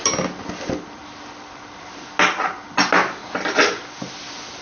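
Sharp clinks and knocks of cutlery against a ceramic bowl, a few light ones in the first second, then louder strokes between about two and a half and four seconds in.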